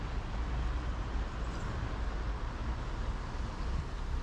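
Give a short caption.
Street traffic ambience in the rain: a steady hiss and low rumble of passing cars.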